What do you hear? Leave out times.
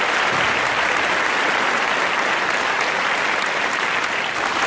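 Large audience applauding.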